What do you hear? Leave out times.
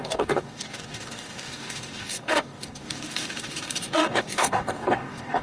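Crinkling of a plastic packet of small brass compression sleeves.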